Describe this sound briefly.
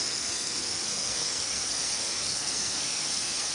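Multiblade diamond block saw cutting through a granite block under water spray: a loud, steady hiss with a constant high-pitched whine above it.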